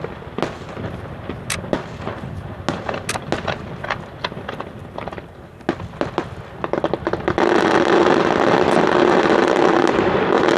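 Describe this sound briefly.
Aerial firework shells bursting.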